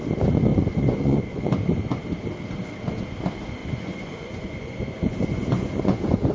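SP-1900 electric multiple-unit train rolling slowly through the depot: a low rumble of wheels on rail with scattered clicks, and a steady high whine that stops near the end.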